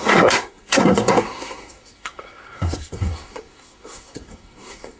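Handling noise of the old model boat's parts: two short knocks and rattles in the first second and a half, a softer low bump near the middle, then faint scattered clicks.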